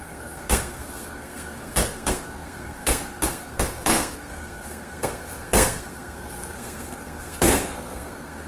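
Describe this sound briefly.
Boxing gloves punching a hanging heavy bag: sharp thuds in irregular runs, some single and some in quick doubles and triples, about a dozen blows.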